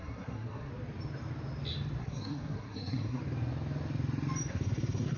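Street traffic: motor-vehicle engines running on the road, one growing louder as it passes close near the end, with a few voices of passers-by.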